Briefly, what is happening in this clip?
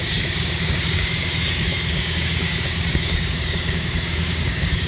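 Pressure-washer snow foam lance spraying thick foam onto a car.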